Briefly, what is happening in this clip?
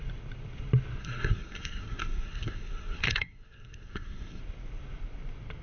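Skis hissing and scraping over snow on a downhill run, picked up close by a camera worn by the skier, with wind noise on the microphone. Several sharp knocks stand out through the run.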